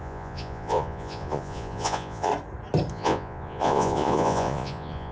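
Hollow plastic knocks and rattles from a children's playhouse being pushed and shifted back into place: a string of sharp knocks, with a busier clatter about three and a half seconds in.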